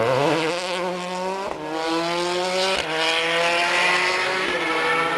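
Rally car engine accelerating hard away from a corner, its note climbing and dropping back at each upshift, three gear changes in quick succession.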